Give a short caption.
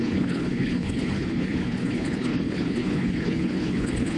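Steady cabin noise inside a Boeing 787-8 taxiing: an even low rumble with a faint steady high tone above it.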